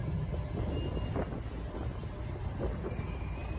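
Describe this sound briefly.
Diesel subway work locomotive running slowly past, a steady low rumble with scattered faint wheel clicks.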